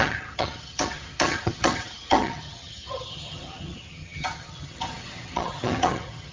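Screwdriver clicking and tapping on a Honda Shine's front brake panel and speedometer drive gear: irregular sharp metallic clicks, some with a short ring, with a lull in the middle.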